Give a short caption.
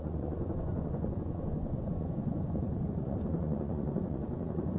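Boeing Chinook tandem-rotor helicopter running steadily, a low continuous rotor beat with engine drone.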